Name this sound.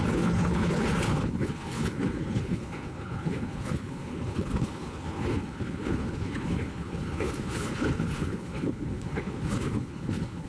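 train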